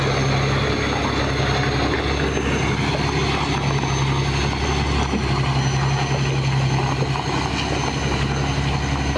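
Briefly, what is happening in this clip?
MAN TGS 40.440 heavy truck's six-cylinder diesel engine running steadily, a deep, constant drone with a faint steady high whine above it.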